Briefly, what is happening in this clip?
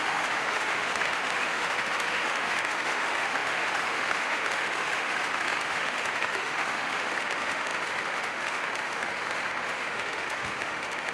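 Large arena audience applauding steadily.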